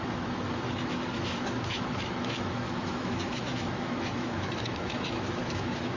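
A nail buffer block rubbing across a fingernail in short, irregular scratchy strokes, roughing up the nail surface to prepare it for an acrylic overlay.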